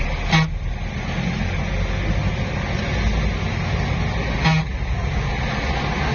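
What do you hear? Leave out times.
Jeep engine running with a steady low rumble, heard from inside the cab.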